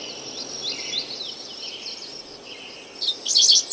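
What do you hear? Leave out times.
Prairie songbirds singing in grassland.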